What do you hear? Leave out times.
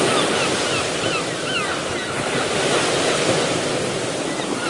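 Ocean surf washing.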